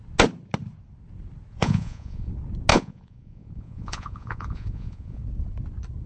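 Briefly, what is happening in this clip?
Three shotgun shots.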